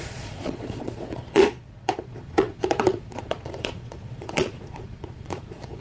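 Hands working at a cardboard toy box and its packaging: scattered clicks, knocks and crinkles, the loudest about one and a half seconds in, as the toy is pulled and pried at but won't come out.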